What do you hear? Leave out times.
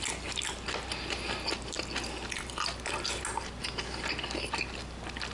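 Close-miked chewing and biting of kimpitang, battered fried pork under sticky kimchi sauce and melted mozzarella, with many small wet mouth clicks.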